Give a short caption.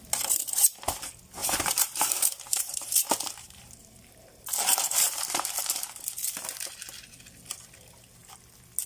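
Live crabs and fish being shifted about in a basin: shells clicking, clattering and scraping against each other and the basin wall in irregular bursts of rustling.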